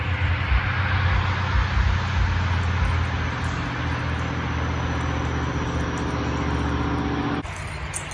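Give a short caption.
A steady low machine hum.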